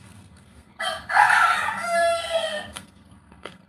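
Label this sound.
rooster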